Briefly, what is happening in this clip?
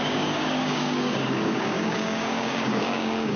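Engines of several dirt-track cruiser-class race cars running at race speed together, their pitches overlapping and shifting.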